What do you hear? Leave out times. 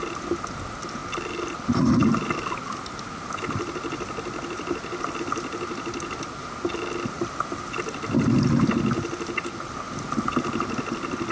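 Underwater sound: sharp clicks and cracks from a broomtail wrasse biting and crunching sea urchins, over a steady high hum.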